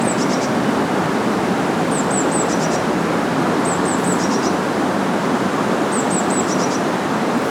Griffith Park, Dublin, Co. Dublin, Ireland - Wind and birds in the willows at River Tolka
Bealtaine workshops with older people exploring the soundscape and landscape of the River Tolka as it flows through Griffith Park in Drumcondra, Dublin. Recordings were made through a series of walks along the river. The group reflected on these sounds through drawing and painting workshops in Drumcondra library beside the park